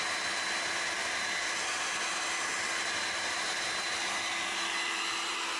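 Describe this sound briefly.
Ottimo hand-held hair dryer running steadily with an even rush of air and a constant whine, blowing hot air over swatches of heat-sensitive paint.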